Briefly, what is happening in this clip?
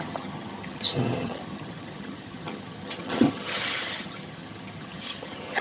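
Light handling noises on a workbench.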